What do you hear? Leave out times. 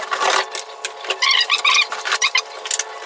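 Cardboard flaps and plastic wrapping rustling and crinkling as packed parts are lifted out of a shipping box.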